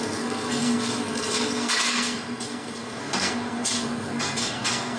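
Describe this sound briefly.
Aluminium baking tray clanking against a stainless steel counter as it is knocked and lifted off a turned-out slab of brownie: a few metal knocks.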